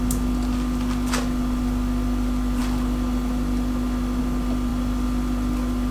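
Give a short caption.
Steady low electrical hum with a few faint, scattered clicks from hands working a thin cord loose from a small fitting.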